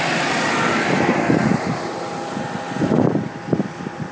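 Biplane's engine and propeller noise fading away over a few seconds after takeoff, with wind buffeting the microphone in a few thumps about three seconds in.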